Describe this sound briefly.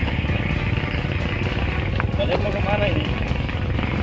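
Low, indistinct talking over a steady low rumble of a vehicle engine running.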